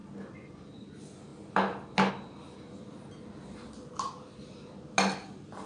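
Sharp metal clanks: an aluminium pudding tin knocked twice against the counter as it is set down, and a wire-mesh strainer clanking onto its rim about three seconds later.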